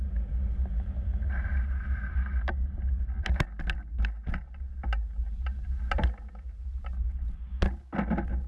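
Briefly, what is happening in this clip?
Wind buffeting the microphone as a bicycle rides along, over a steady low rumble of tyres on tarmac.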